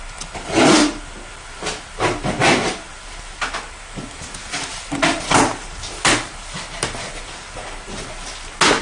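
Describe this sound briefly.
Hands handling cardboard card boxes and papers on a tabletop: about eight short rustles, scrapes and knocks.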